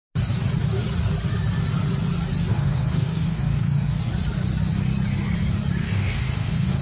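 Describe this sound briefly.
Insects chirping steadily in rapid, evenly spaced high-pitched pulses, with a thin high insect whine above and a low rumble underneath.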